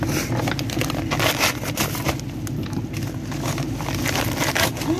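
A yellow Amazon padded paper mailer being torn open and crinkled by hand: irregular ripping and crackling with no regular rhythm, over a steady low hum.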